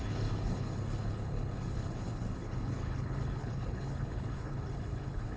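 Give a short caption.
A 4WD's engine running steadily at low revs.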